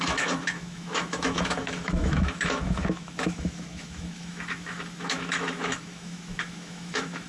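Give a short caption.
Scattered clicks and knocks of hands working the metal support leg of a Camco Secure Step RV step stabilizer, set on a plastic leveling block.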